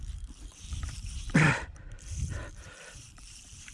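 Spinning fishing reel being cranked, a run of small mechanical clicks as the line is wound in on a hooked tench. About one and a half seconds in, one short loud call cuts in over it.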